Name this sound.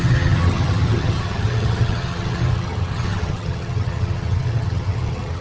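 engine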